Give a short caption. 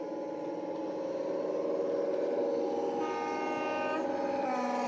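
Factory-fitted DCC sound in an Accurascale Class 55 Deltic model, playing the Napier Deltic engine note through the model's small speaker, with not much bass. The note grows louder and fades as the train passes.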